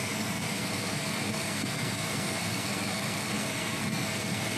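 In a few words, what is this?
truck engine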